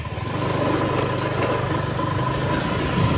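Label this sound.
motor scooter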